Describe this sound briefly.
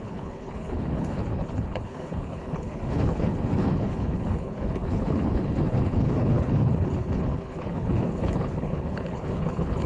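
Fat bike riding a dirt track, heard from a camera mounted on the bike.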